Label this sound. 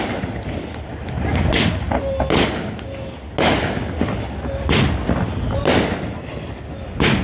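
fireworks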